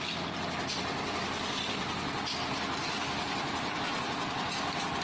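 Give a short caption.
Concrete mixer machine running steadily: its engine and turning drum make a continuous mechanical noise.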